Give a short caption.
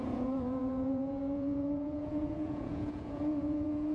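Kawasaki ZX-25R's 250 cc inline-four engine running at high revs under way, heard from the rider's helmet with wind rush underneath.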